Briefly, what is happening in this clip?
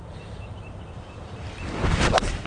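A golf swing with a six iron: a short rush of the swing.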